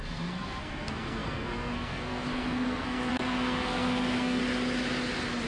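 A motor vehicle passing close by on a city street. Its engine holds one steady note while the tyre and road noise grows to a peak about four seconds in and then eases off.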